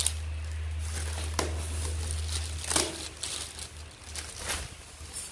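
Plastic bags of vegetables rustling and crinkling a few times as they are handled in a styrofoam box, over a steady low hum that is louder in the first half and fades down about halfway through.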